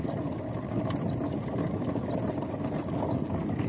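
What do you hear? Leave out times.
Racing bullock cart rolling at a trot on a paved road: a steady rumble and rattle of the cart.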